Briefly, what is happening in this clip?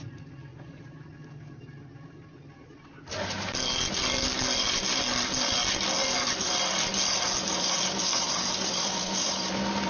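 Wood lathe running while a hand-held turning tool cuts into a spinning wooden blank: a loud, steady scraping cut over the lathe motor's hum.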